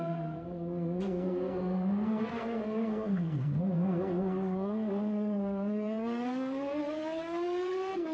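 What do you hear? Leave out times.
Hill-climb race car's engine at full throttle through corners.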